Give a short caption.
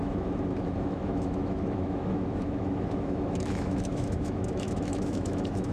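Steady car road noise heard from inside the cabin while driving on a paved highway.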